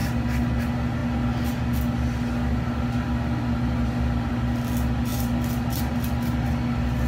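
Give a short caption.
Above The Tie M1 double-edge safety razor with an Astra SP blade scraping through lathered stubble on the neck in short, quick strokes, in two runs of strokes with a pause between, over a steady low hum.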